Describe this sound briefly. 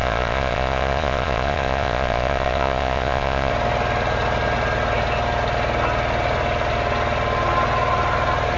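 Allis-Chalmers 917 Hydro garden tractor's engine running steadily while the tractor is driven, with a steady high whine over the engine note.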